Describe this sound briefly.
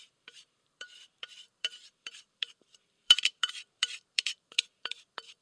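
Hand grinding or grating of toppings over a plate of pasta.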